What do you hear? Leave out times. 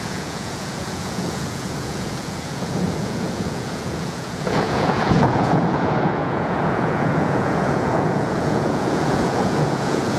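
Heavy summer downpour with thunder.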